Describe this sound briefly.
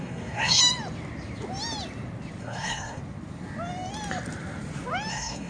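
A young kitten meowing.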